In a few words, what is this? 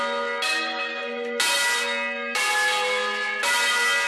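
church bell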